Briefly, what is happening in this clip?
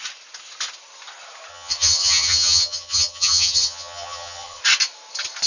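Aluminium extension ladder being carried and stood against a wall.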